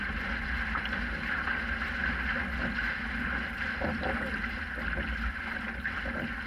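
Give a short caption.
A Sprint 15 catamaran's hull moving through choppy water: a steady rush of water along the hull with scattered slaps and knocks, and a low rumble of wind on the microphone.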